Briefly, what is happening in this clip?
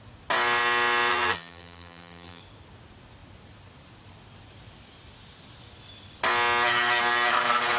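Restored 1926 Federal type 2 siren's rewound motor buzzing on 120-volt AC instead of spinning up.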